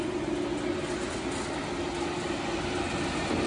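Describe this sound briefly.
24 x 120 Summit engine lathe running under power: a steady hum from the geared drive.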